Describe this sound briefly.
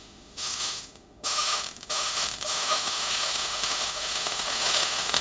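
Raw oxtail pieces being laid one at a time into an overheated, smoking frying pan, each one starting a sizzle as it hits the metal.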